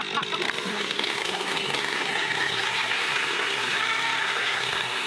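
Stihl Farm Boss two-stroke chainsaw running at high revs as it cuts through a foam-board wing. About five seconds in, the throttle is let off and the engine's pitch falls.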